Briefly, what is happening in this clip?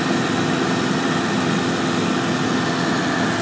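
Cessna 172SP's four-cylinder Lycoming IO-360 engine and propeller running steadily in flight, heard from inside the cockpit as a constant drone with a low hum and a wash of airflow noise.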